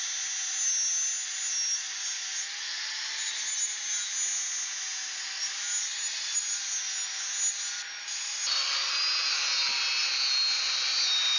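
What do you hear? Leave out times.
Angle grinder running with its disc pressed on a painted bicycle frame tube, grinding the red paint off to bare metal: a steady, high grinding hiss with a faint wavering motor whine. The sound changes abruptly a few times.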